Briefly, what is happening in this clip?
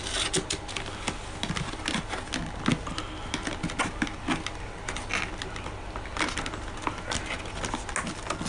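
Knife cutting open a rigid plastic clamshell package: irregular small clicks and crackles of the plastic.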